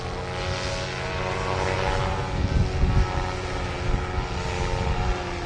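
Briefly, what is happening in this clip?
Paramotor engine and propeller running steadily as the pilot climbs away after take-off, with gusts of wind rumbling on the microphone.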